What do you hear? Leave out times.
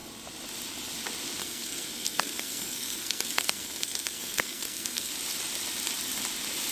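Chopped onions and vegetables frying in a stainless steel stockpot on a propane camp stove: a few knocks as the pot is set down.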